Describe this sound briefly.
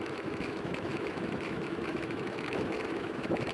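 Wind rushing over the microphone and tyre noise from a mountain bike descending fast on asphalt.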